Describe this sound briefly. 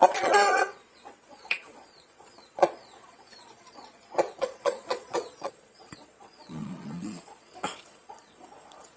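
Chicken clucking.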